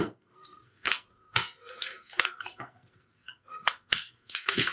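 Rolling pin rolling yeast dough thin over a table with spilled sugar on it: the sugar grains crackle and crunch under the pin in a run of sharp, uneven crunches.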